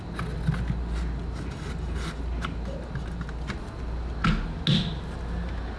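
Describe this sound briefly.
Small clicks and taps of a model truck's wheel being handled and pressed onto its axle on the chassis.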